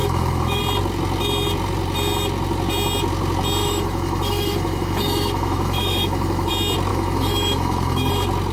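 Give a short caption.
JCB 3DX Xtra backhoe loader's four-cylinder diesel engine running steadily under load as the machine struggles through deep mud.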